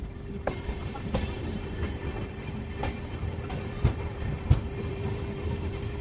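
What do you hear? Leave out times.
Amrit Bharat Express passenger coach running along the track, heard from its open doorway: a steady rumble and hum, with the wheels giving about seven sharp, irregularly spaced clicks over the track.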